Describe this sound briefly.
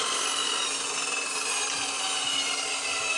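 A motor-driven tool whirring with several tones at once, all slowly falling in pitch while the sound gradually fades, as a tool does when it winds down.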